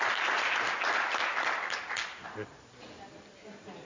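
Audience applause with many individual claps, thinning out and dying away a little over two seconds in, leaving faint murmur in the hall.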